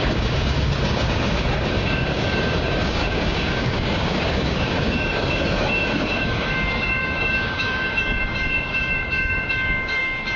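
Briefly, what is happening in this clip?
Long freight train of autorack cars rolling past a level crossing: the steady rumble and clatter of steel wheels on the rails, with the crossing's warning bell ringing throughout.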